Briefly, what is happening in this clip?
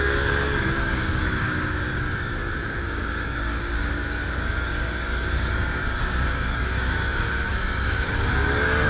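Sport bike engine heard onboard. Its revs rise and fall several times as it is ridden through a series of bends.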